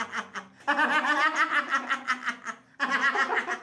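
A man laughing heartily and loudly: long runs of rapid, high-pitched laughing pulses, broken by a breath about a second in and another near three seconds.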